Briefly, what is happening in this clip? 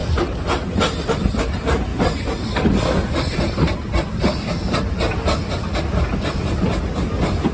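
NZR D-class steam tank locomotives getting a passenger train under way.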